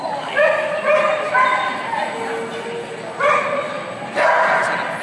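A dog barking in short, high-pitched barks, about five of them: three in quick succession about half a second in, then two more near the end, the last the loudest.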